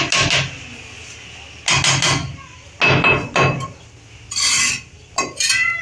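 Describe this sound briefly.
Ceramic wall tiles being tapped into their mortar bed with a hand tool: short clusters of sharp knocks, four bursts of several taps each, setting and levelling the tiles.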